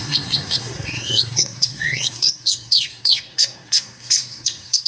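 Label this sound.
shrike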